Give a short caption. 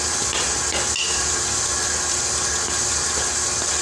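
Electric mixer running steadily, a constant whirring hiss with a faint motor hum, while a big spoon stirs ingredients in a bowl by hand, with several sharp clinks of the spoon against the bowl.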